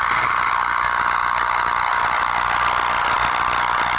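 Small homemade Tesla coil running with a light bulb as its top load, giving a loud, steady electrical buzz with a low hum beneath it. It starts abruptly and cuts off abruptly near the end.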